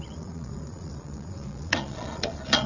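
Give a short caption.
Outdoor ambience: a steady high insect drone over a low rumble.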